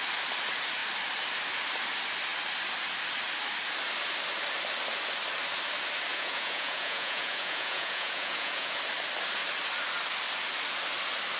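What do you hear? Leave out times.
Steady rushing of a mountain stream, an even wash of water noise that does not change.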